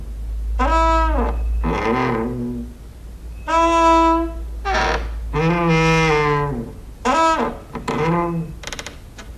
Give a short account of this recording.
cricket outside, exercising creaking with wooden doors inside